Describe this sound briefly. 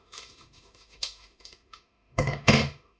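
Crunching of a crisp chip being bitten and chewed, in about a dozen short, irregular bursts.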